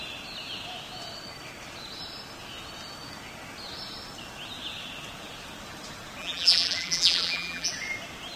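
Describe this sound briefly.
Small birds chirping and twittering over a steady outdoor hiss, in short scattered calls.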